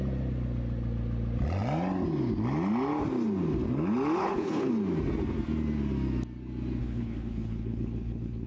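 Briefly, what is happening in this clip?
Car engine idling.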